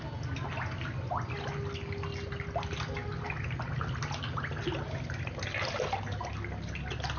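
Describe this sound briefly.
A crowd of farmed fish splashing and slapping at the water surface as they feed on floating pellets, in an irregular churn with a few sharp louder slaps.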